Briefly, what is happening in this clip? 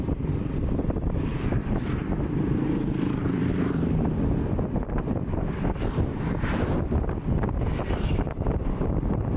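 Wind rushing over the microphone with the steady running of a Yamaha NMAX single-cylinder scooter engine underneath, while riding at about 30 to 40 km/h.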